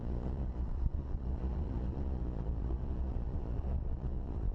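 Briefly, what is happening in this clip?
Honda XRE300 single-cylinder dual-sport motorcycle riding at a steady speed, its engine drone largely buried under wind buffeting on the bike-mounted camera's microphone.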